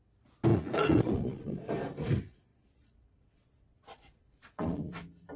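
Rummaging through workshop clutter for a piece to use as a spacer: about two seconds of clattering and rubbing of wood and metal pieces, then a few lighter knocks near the end.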